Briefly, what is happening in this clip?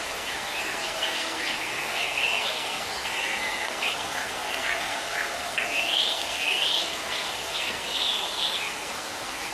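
Several songbirds singing and chirping in short scattered phrases over faint steady background noise.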